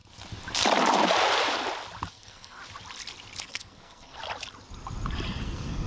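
Water sounds around a canoe: a loud splashing rush about half a second in, a few light knocks, then a low wind rumble on the microphone from about four and a half seconds in.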